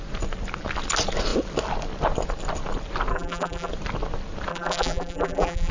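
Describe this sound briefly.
Close-miked chewing and slurping of jajangmyeon (noodles in black bean sauce), with many small wet mouth clicks.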